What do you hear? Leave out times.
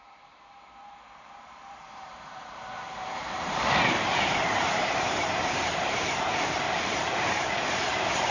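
A Pendolino electric express passing through at speed, with rushing wheel noise.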